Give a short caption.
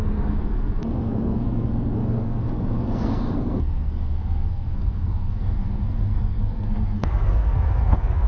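1999 Ford Ranger pickup driving on the highway: steady engine and road noise. The noise shifts abruptly in level and tone several times as separate driving shots are cut together.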